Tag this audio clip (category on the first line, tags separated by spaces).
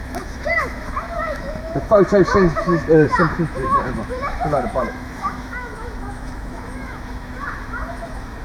Soundscapes > Nature
field-recording weather-data